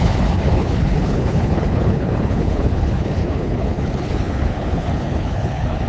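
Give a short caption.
Jet airliner's engines spooling up to takeoff thrust behind the fence, a loud, steady roar of jet blast with a rising whine.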